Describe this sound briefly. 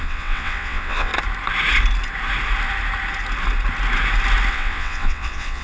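Mountain bike riding fast down a loose rocky trail, heard from a helmet-mounted camera. Wind rumbles on the microphone over the hiss and crunch of the tyres on rock and gravel, and the bike rattles, with frequent sharp knocks from the rough ground.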